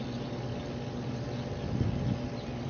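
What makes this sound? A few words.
aerosol can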